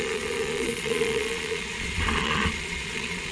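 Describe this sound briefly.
Nakamura WT300 CNC turn-mill lathe machining a crankshaft: the machine runs with a steady hum and whine while coolant sprays over the work.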